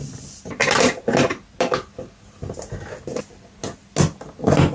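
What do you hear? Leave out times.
Hands working with small tools and objects: a long string of sharp clicks, taps and short scraping sounds.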